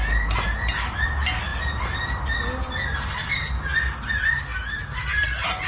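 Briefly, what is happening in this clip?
A string of short, high animal calls repeated many times, with sharp clicks scattered among them.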